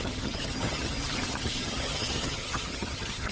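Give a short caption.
Canyon Neuron full-suspension mountain bike on Maxxis Forekaster 29x2.20 tyres at about 1.3 bar, rolling over rough rocky trail: a steady rumble from tyres and frame, broken by frequent sharp knocks and rattles from impacts.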